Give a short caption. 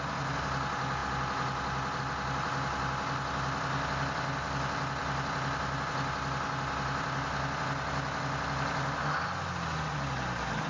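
Detroit Diesel 12V71, a two-stroke V12 marine diesel, running steadily, heard up close in the engine room.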